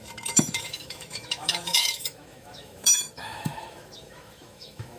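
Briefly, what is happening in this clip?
Metal steering-rack parts clinking and clattering as they are handled and set down.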